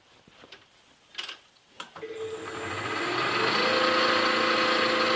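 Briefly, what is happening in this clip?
A few light clicks and knocks as a tool is fitted in the spindle by hand.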